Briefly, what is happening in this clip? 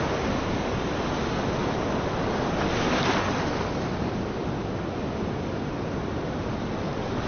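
Ocean waves washing in.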